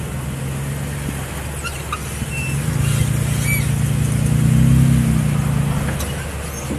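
Jeep engine pulling at low speed while rock crawling, the throttle coming up about three seconds in, peaking around five seconds and easing off near the end as the Jeep climbs over the rocks. A few faint clicks over the engine.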